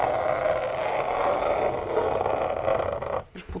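A compass traced along the curved wall, its pencil scratching a line onto a cardboard template. It makes a steady, rough scraping that stops about three and a half seconds in.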